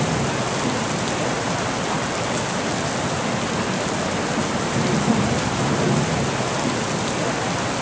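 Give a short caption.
Steady rain falling, an even hiss of drops on surfaces.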